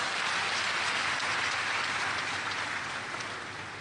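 A congregation applauding, the clapping fading away over a few seconds.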